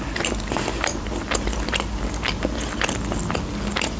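A person chewing a mouthful of pide, a meat, cheese and pepper flatbread, with the mouth closed: irregular small mouth clicks, about three or four a second.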